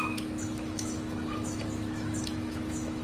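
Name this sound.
bird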